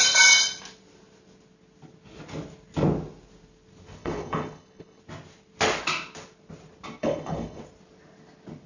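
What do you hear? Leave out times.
Hammer striking a particleboard cabinet being knocked apart.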